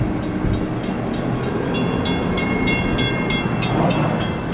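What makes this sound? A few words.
crossing bell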